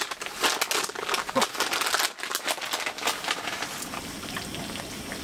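Plastic bag of grated Parmesan cheese crinkling and rustling as it is opened and shaken over a pot. The crackling thins out into a steady hiss over the last couple of seconds.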